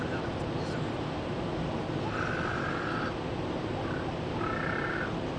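Steady road and engine noise inside a car cabin at motorway speed. A short high tone sounds twice, about two and a half seconds in and again near the end.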